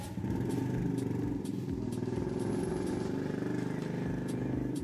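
An engine running steadily close by.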